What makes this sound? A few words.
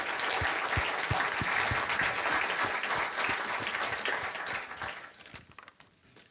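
applause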